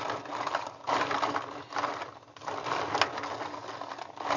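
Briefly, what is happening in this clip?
Empty clear plastic lip gloss tubes being stirred and rubbed by a gloved hand in a tub of soapy water: a continuous jumble of plastic clattering and clicking with water sloshing.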